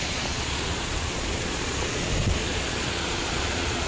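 Fast water rushing along a narrow concrete irrigation channel: a steady, even hiss, with one brief low bump about halfway through.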